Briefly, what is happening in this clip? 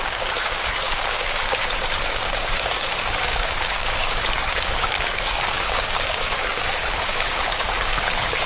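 Spring water running in a steady stream.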